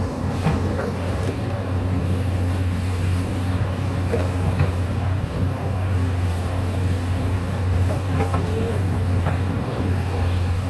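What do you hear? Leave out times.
Hyundai 220 crawler excavator's diesel engine running steadily as it digs a rocky slope, with scattered knocks and clatter from rocks and the bucket.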